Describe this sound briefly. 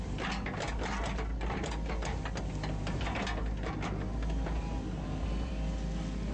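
New Holland Kobelco E50.2 mini excavator's diesel engine running steadily under hydraulic load, its tone bending up and down as the boom and ditch-cleaning bucket move.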